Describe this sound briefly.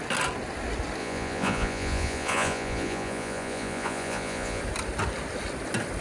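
Steady rush of flowing river water, with about seven sharp clicks and knocks from objects being handled at irregular intervals.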